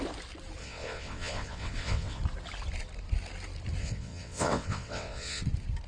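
Water sloshing around a person wading in waders, over a steady low rumble, with one sharp knock about four and a half seconds in.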